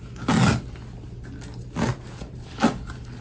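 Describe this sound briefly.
Self-adherent elastic compression bandage being pulled off its roll and wound around a leg, each pull peeling the sticky layers apart with a short crackling tear.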